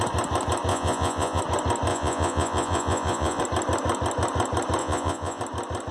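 Royal Enfield Classic 350 UCE single-cylinder engine idling with its even thump, about seven beats a second, under a metallic rattle from the top end: tappet noise, which the mechanic traces to low oil flow at the pushrods.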